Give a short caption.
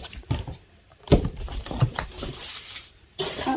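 Plastic bags and cardboard packaging of diamond-painting kits being handled and moved about by hand: irregular rustling and tapping.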